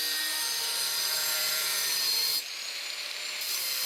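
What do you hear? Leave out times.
Angle grinder with a Graff diamond sheet-metal cutting disc cutting through rusted sheet steel: a steady high whine whose pitch shifts as the disc bites.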